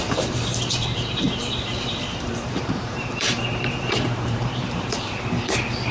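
Small clicks and knocks of hands handling the plastic and metal blower housing of a Briggs & Stratton lawn-tractor engine: a cluster of light clicks at first, then a few sharper ones, the loudest about three seconds in.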